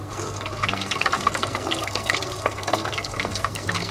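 Once-fried karaage chicken pieces going into hot deep-frying oil for the second fry. The oil starts sizzling and crackling hard about half a second in, spitting as moisture that has risen to the surface of the coating boils off.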